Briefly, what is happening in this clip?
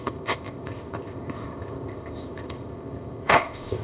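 Oil mist sprayer puffing oil onto an air fryer basket.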